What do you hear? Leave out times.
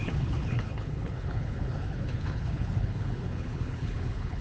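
Steady low rumble of slow-moving street traffic, cars and motorbikes passing close by.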